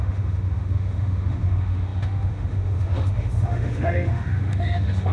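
A steady low engine rumble, like a car engine idling, with a man's voice talking over it from about three seconds in.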